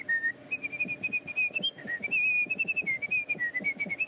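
A tune whistled in quick, clear notes that step up and down in pitch, with a faint regular patter underneath.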